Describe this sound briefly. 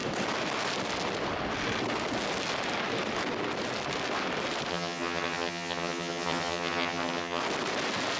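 Fireworks going off in a rapid, continuous barrage of bangs and crackles.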